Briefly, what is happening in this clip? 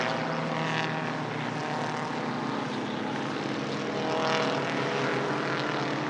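Engines of several pre-war racing sports cars running hard.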